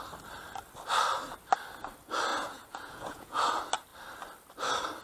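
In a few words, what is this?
breathing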